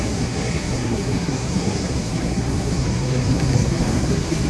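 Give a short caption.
Steady engine and road rumble heard from inside a vehicle's cab as it drives along a snow-covered road.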